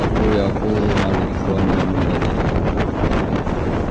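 Steady loud rushing noise, like wind on the microphone, with a faint voice underneath.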